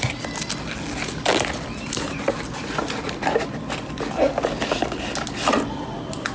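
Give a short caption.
Trading card pack being opened and handled: crinkling of the wrapper with scattered light clicks and taps of cards.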